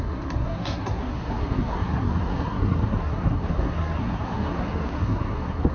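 Outdoor street ambience: a steady low rumble, with a short tone and a sharp click about half a second in.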